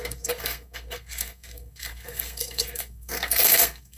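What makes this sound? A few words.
metal charms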